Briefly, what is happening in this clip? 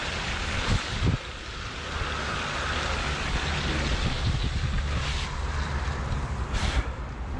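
Steady wind noise on the microphone and tyre noise from a recumbent trike riding a wet path.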